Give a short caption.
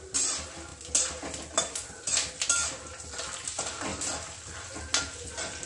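Metal spatula scraping and knocking against a kadhai in repeated, irregular strokes, stirring peanuts, lentils and curry leaves frying in ghee, with a frying sizzle underneath.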